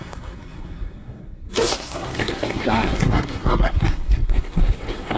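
Footsteps and the rustle of leafy brush scraping past, with knocks and clatter of the bow being handled, starting suddenly about one and a half seconds in.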